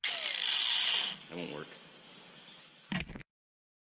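Rustling and scraping of a handheld camera being moved and set down close to its microphone, loudest for about the first second, with a short murmur of voice near the middle. A brief bump comes just after three seconds, and then the sound cuts off abruptly.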